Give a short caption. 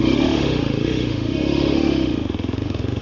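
Dirt bike engine running hard on a rough trail, revs rising and falling as the throttle is worked.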